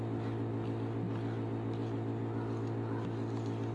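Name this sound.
hum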